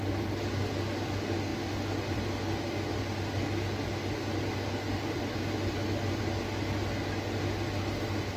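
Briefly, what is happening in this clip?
Steady room tone: a constant low hum with an even hiss underneath and no distinct sounds standing out.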